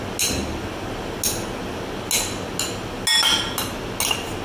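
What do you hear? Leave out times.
Steel spoon and glass serving dishes clinking as boiled mung beans are scooped into a glass bowl.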